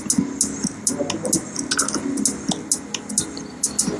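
Light, irregular clicking at a computer, several clicks a second, as charts are clicked through and changed.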